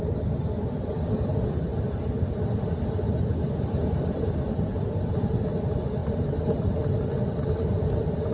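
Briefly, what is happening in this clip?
Steady road and engine rumble inside a vehicle cruising at motorway speed, with a faint steady high tone above it.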